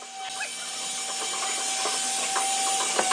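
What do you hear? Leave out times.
Workshop tool sounds on pine boards: sharp knocks.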